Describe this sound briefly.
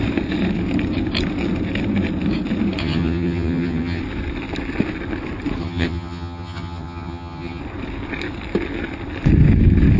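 Bicycle ridden over rough, snowy trail ground: steady rumble and rattle of the tyres and bike, with wind on the microphone.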